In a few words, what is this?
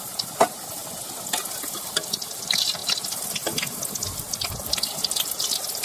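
frying oil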